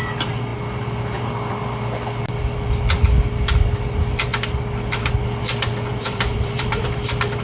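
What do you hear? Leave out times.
Hand priming pump on a Daewoo forklift's diesel fuel system being worked to bleed out air.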